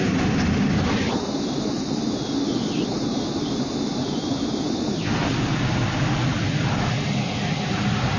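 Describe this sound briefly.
Hyundai Porter II's diesel engine heard from inside the cab.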